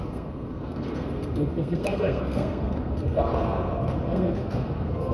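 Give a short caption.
Badminton racket strings striking a shuttlecock: a few sharp smacks.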